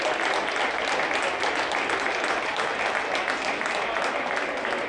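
Crowd applauding: many scattered hand claps blending into a steady patter that eases slightly toward the end.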